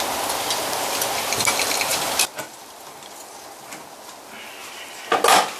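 Small metallic clicks and ticks of pliers and wire being worked at a metal electrical box, over a steady hiss that drops away about two and a half seconds in. A single loud knock comes about five and a half seconds in.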